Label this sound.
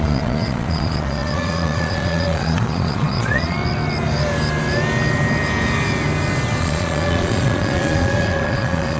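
model airplane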